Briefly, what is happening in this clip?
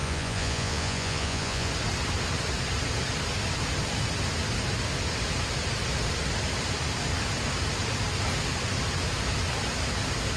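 Steady rushing of water pouring through the dam, a constant low-heavy roar with no breaks.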